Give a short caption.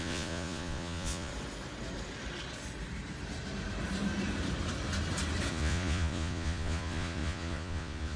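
CSX freight train at a grade crossing: the lead diesel locomotive's air horn gives a short blast.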